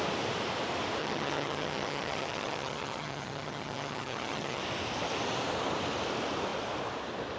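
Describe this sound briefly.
Black Sea surf breaking on a sandy beach.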